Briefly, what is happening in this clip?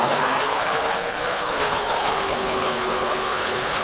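Drag racing car launching and accelerating hard down the strip.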